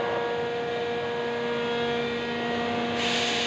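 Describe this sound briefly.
Steady machinery noise in a timber-processing factory hall.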